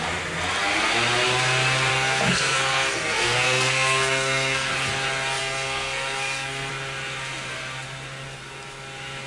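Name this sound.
landscaping engine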